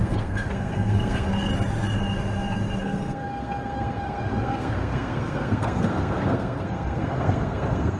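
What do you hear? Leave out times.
Electric trams running on street track.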